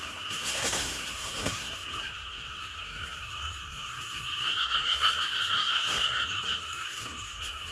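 A chorus of frogs calling steadily, swelling louder and more pulsing for a couple of seconds past the middle. A few light rustles of a dry palm frond being handled come near the start.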